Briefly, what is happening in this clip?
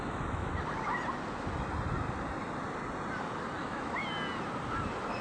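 Surf breaking and washing up a sandy beach: a steady rush of waves.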